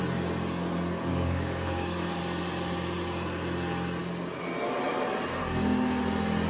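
Upright vacuum cleaner with a cloth bag running steadily while being pushed over carpet. About three-quarters of the way in its note shifts, with a brief rising whine, and then runs a little louder as the nozzle moves from the low striped carpet onto a thicker doormat.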